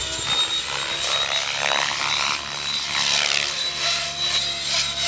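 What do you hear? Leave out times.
Mikado Logo 600 electric RC helicopter flying 3D aerobatics on 12S power: a steady high whine from its Kontronik Pyro motor held at one speed by the speed controller.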